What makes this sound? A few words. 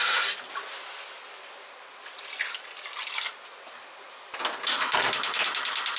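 knife chopping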